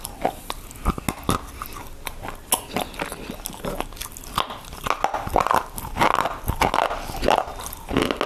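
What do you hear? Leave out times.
A person biting and chewing brittle slate bars, hard chalky clay, with a microphone held at the mouth.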